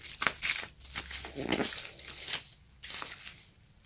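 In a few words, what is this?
stress ball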